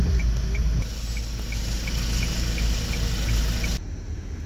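Car engine idling, heard inside the cabin, with the turn-signal relay ticking about three times a second. About four seconds in it cuts to a softer steady wash of water around the rubber boat.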